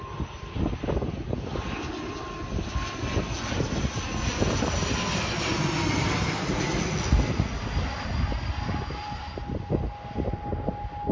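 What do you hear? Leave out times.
ATR 72 turboprop airliner passing low overhead on approach.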